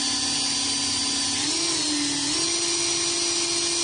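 Cordless drill running steadily, spinning the shaft of a carbon-seized Subaru EGR valve to free it up. Its whine dips briefly about two seconds in, then settles at a slightly higher pitch.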